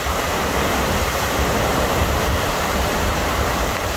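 Fast, silt-laden glacial river rushing over its bed in a steady, loud rush.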